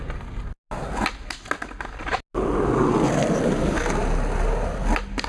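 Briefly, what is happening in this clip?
Skateboard rolling on a paved path, its wheels rumbling, with repeated sharp clacks of the tail popping and the board landing and hitting the ground. The sound drops out briefly a few times where short clips are cut together.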